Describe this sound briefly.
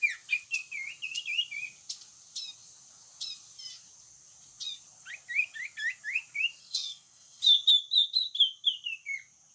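Common iora singing busily: bursts of quick, short, falling whistled chirps and chattering runs of notes, broken by brief pauses.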